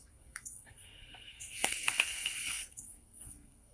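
A hit on a dripper vape (RDA): a breathy hiss of airflow and vapour lasting about two seconds, starting about a second in, with a couple of faint pops in the middle.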